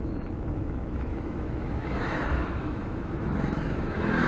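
A car on the road: steady engine and tyre rumble that swells briefly about two and a half seconds in and again near the end.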